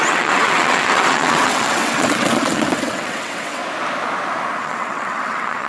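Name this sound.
car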